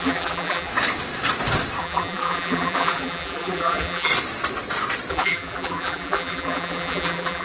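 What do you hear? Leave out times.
Food sizzling in a frying pan on the stove, a steady hiss, with scattered clinks and scrapes of utensils being worked in the kitchen.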